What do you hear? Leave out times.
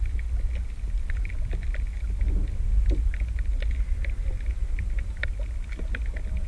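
Muffled underwater noise picked up through a GoPro's waterproof housing: a low rumble of water movement with faint crackling throughout.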